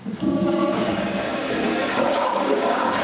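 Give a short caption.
Public restroom toilets flushing with a loud rush of water.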